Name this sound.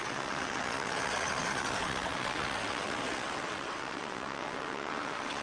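road traffic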